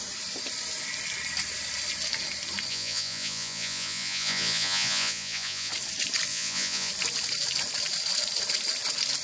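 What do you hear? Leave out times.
Water from a tank rinser wand spraying inside a Suburban RV water heater tank and gushing back out of the drain port in a steady rush, flushing out scale loosened by a vinegar descaling.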